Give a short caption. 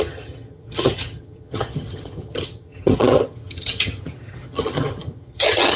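Packing tape being pulled off its roll and pressed onto a cardboard box. There are several noisy rips of tape.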